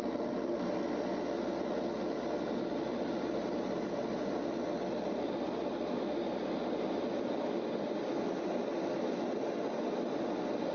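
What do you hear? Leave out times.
Steady cabin drone of a Lockheed L-188 Electra in flight, its four Allison 501 turboprops and propellers running with a constant hum of propeller tones over the airflow noise.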